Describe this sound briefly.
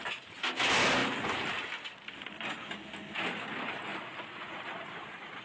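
SANY hydraulic excavator working blasted quarry rock.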